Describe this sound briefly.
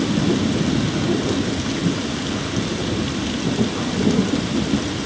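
Steady rain falling, with thunder rumbling through it in several rolls.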